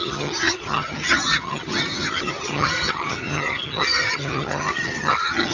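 A group of pigs grunting, with many short high squeals from several animals overlapping throughout.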